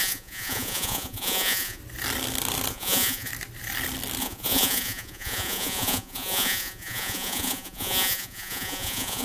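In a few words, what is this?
plastic tube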